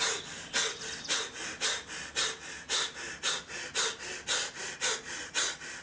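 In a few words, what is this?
man sobbing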